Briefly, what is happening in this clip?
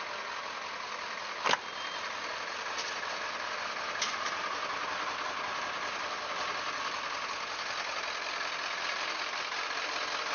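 Steady outdoor street noise.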